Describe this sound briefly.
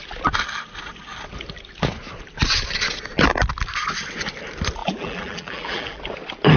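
Water sloshing and splashing in a shallow river, with scraping and several sharp knocks from the body-worn camera being handled.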